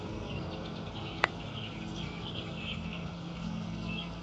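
Birds chirping and singing in short, quick gliding notes over a steady low hum, with one sharp click about one and a half seconds in.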